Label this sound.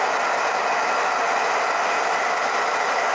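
hairdryer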